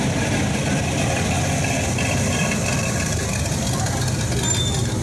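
Engines of classic cars and trucks running at idle and low speed as they crawl past in a line, a steady low rumble.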